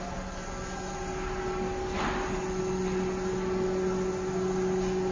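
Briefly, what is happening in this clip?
Steady hum of running factory machinery.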